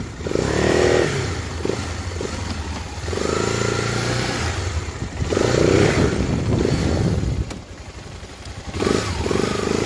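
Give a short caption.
Honda XRE300's single-cylinder four-stroke engine revved hard and eased off over and over as the motorcycle spins donuts on dirt.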